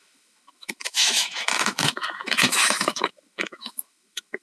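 A page of a glossy paperback picture book being turned: a paper rustle with two sharp snaps of the page, then a few light taps as it settles.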